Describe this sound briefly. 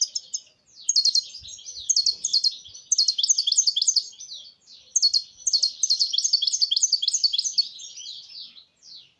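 European goldfinch singing: repeated phrases of fast, high twittering notes with short pauses between them.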